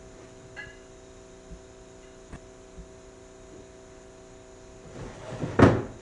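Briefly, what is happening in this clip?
Several knocks and thumps over a steady room hum.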